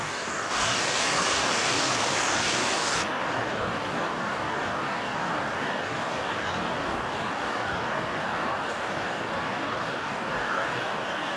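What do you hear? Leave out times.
A steady rushing noise with no distinct events.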